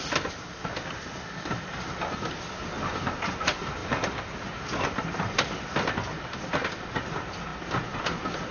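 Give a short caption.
Double-headed steam train moving past.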